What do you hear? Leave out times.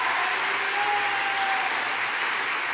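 A large audience applauding steadily.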